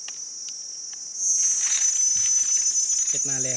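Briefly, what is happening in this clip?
Insect chorus.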